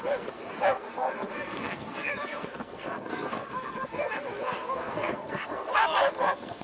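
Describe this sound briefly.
Many sled dogs barking, yipping and whining together, excited at being hooked up to run.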